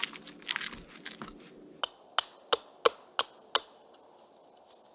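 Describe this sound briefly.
Logs dropped one at a time onto snowy ground: a few heavy thuds among crunching footsteps in snow.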